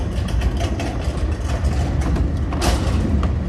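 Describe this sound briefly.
Peterbilt front-loader garbage truck's engine idling steadily while a steel dumpster on casters is pushed across asphalt, its wheels rumbling, with several clanks and knocks from the bin and its lids.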